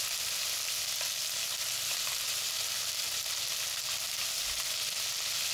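Chopped bell peppers and garlic sizzling steadily in a little olive oil in a pot, with faint scattered crackles.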